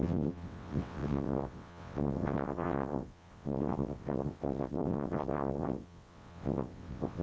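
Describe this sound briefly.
Rushing, foaming stream water pouring through a narrow stone-walled channel, under heavy wind buffeting on the microphone.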